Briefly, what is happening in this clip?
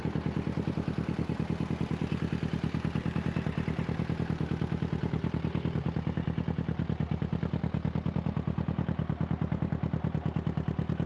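Kawasaki Z650's parallel-twin engine with a Two Brothers aftermarket exhaust idling steadily.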